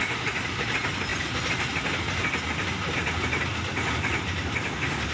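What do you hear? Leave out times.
Container freight train passing.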